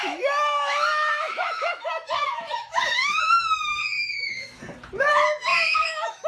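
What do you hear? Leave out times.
A woman screaming in shocked, joyful surprise.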